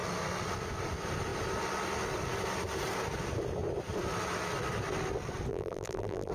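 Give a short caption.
Wind buffeting the microphone on a moving motor scooter, with the scooter's engine running steadily underneath.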